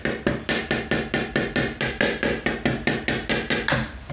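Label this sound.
flour sifter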